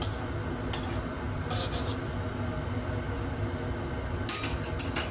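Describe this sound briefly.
A metal spatula knocks and scrapes against a wok a few times.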